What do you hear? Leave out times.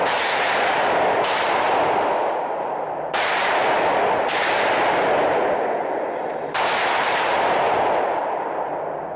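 Loud gunshots at an indoor range, among them shots from a Smith & Wesson .44 Magnum revolver. There are about twenty sharp cracks in irregular groups, each with a short ringing echo, over a steady loud rumble.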